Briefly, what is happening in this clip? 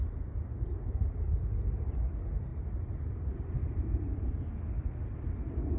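Outdoor ambience: a steady, high-pitched insect trill over a continuous low rumble.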